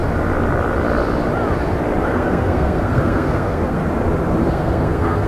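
Airbus A330 airliner on final approach to land, its engines a steady low rumble.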